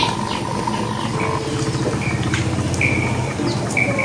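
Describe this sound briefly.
High-pitched animal squeaks and chirps.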